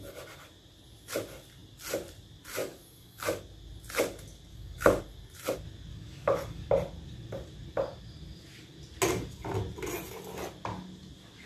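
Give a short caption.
Knife cutting bitter eggplant on a cutting board.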